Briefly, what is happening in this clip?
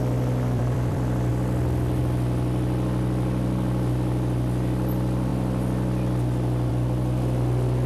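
Ford Focus RS turbocharged 2.5-litre five-cylinder idling steadily and loud through an aftermarket exhaust: a 3-inch stainless downpipe and piping, a Borla XR1 muffler and a stainless Y-pipe into the original tips.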